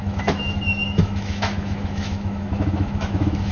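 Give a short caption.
A steady low hum.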